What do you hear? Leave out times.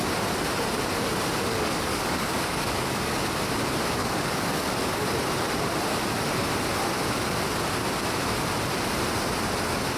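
Rushing creek water tumbling over rocks in rapids.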